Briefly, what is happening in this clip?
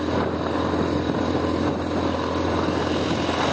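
Motorbike engine running steadily at cruising speed, mixed with wind rushing over the microphone.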